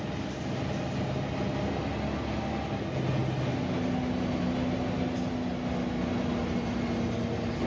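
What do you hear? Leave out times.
Mercedes-Benz O345 Türk city bus's diesel engine running under way, with steady road and body noise.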